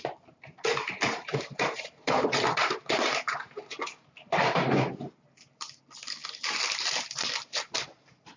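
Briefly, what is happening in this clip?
Foil hockey card pack wrappers being torn open and crinkled, with cards handled between.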